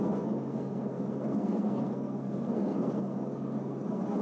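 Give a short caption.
Let L-410 UVP-E20 twin-turboprop engines and propellers heard from inside the passenger cabin on approach: a steady, loud drone with a constant low propeller hum.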